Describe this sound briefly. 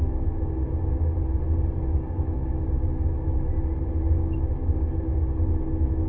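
Steady drone of a Pellenc Optimum grape harvester at work, heard from inside its cab as it harvests along a vine row, with a low engine hum and a steady mechanical tone that holds at an even level.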